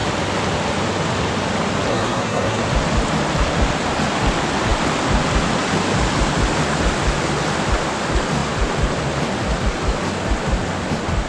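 Mountain creek rushing, a steady loud hiss of flowing water, with irregular low thumps underneath.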